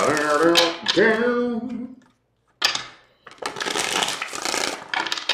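A brand-new Golden Universal Tarot deck being riffle-shuffled by hand: its stiff cards snap once and then flutter together in a rapid run of clicks in the second half. Before that comes about two seconds of a man's murmuring voice.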